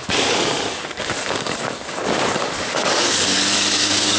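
Nylon camping gear rustling and crackling as it is handled. From about three seconds in, a steady airy hiss with a faint low hum underneath takes over.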